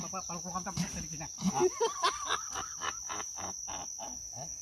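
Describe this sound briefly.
Steady high-pitched buzz of insects, with short pitched grunts and a run of quick rustling pulses from a captured feral pig being tied with rope.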